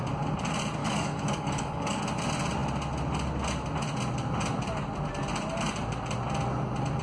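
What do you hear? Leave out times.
Scania DC09 five-cylinder diesel and hub-reduction rear axle of an articulated bus, heard from inside the rear passenger cabin.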